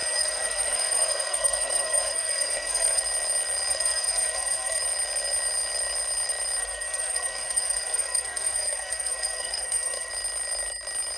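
Alarm clock ringing steadily, the signal that a 30-second timer has run out. It cuts off near the end, leaving one tone to die away.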